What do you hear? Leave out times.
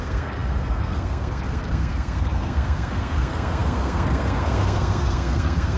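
Street ambience.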